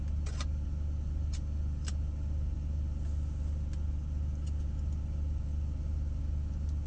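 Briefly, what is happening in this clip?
Steady low hum of an idling diesel engine, heard inside a semi-truck cab. Now and then there are sharp clicks and taps from spice jars and cans being handled.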